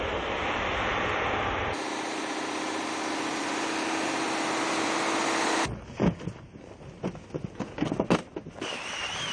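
Outdoor sound from military vehicles and soldiers at work: steady engine and wind noise with a low hum, then several sharp knocks and clunks as soldiers work at a vehicle's open side hatch, then steady noise again with a thin wavering whine near the end.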